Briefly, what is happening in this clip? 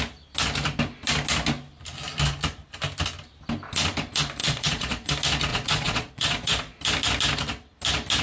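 Olivetti Lettera 32 manual portable typewriter being typed on: quick runs of sharp key-and-typebar clacks, with a few short pauses between runs.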